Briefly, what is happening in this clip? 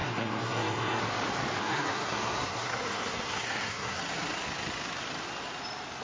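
Road traffic: a car passing close by.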